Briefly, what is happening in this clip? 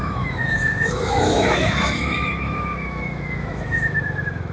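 Busy street traffic.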